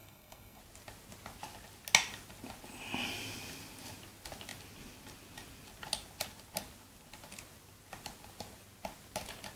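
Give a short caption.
Lock pick and tension wrench working the pins of a repinned ABUS rim cylinder: faint scraping with scattered small, sharp clicks of the pins.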